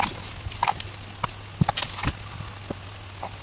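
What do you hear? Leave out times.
Light, irregular clicks and taps of small metal accordion reed plates being picked up and set down, and of a glue brush on its pot, during the gluing of valves onto the reeds. A faint steady low hum runs underneath.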